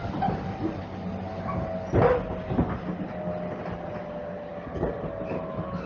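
JR Kyushu 813 series electric train heard from inside the car: the Toshiba GTO-VVVF inverter's whine drifts slowly lower in pitch as the train slows toward a station, and the wheels clack over rail joints three times.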